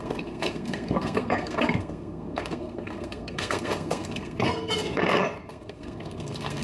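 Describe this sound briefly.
Light clinks and taps of food and dishes being handled on a metal serving tray, mixed with the crinkle of a plastic bag of pepperoni being handled.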